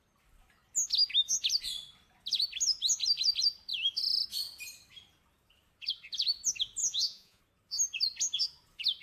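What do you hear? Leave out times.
Grey singing finch (white-rumped seedeater) singing in bursts of quick, high twittering phrases with short pauses between them. Several phrases end in fast, even trills, the rolls prized in this bird.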